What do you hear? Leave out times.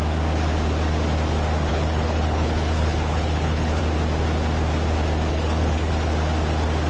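Cessna 172's piston engine and two-bladed propeller running in flight, a loud, steady drone that does not change.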